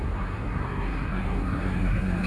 前金區博孝里, Kaoshiung City - In the restaurant
In the restaurant, Traffic Sound